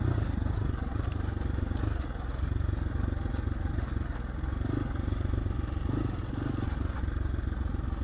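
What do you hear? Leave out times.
Dirt bike engine running, its revs rising and falling.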